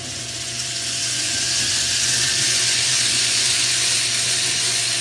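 N scale model commuter train running past on the track: a whirring rush of wheels and motor that swells to a peak about halfway through and fades near the end.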